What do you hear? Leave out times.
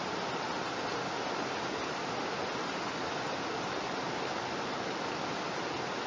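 Steady rain falling, an even unbroken hiss with no drops or patters standing out.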